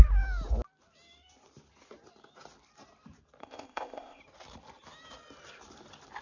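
A smartphone knocked over by a kitten hits with a loud clatter and heavy thump close to the microphone, a kitten mewing over it. Then kittens mew softly among small clicks and taps.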